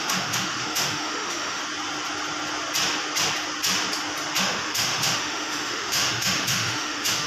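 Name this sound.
machinery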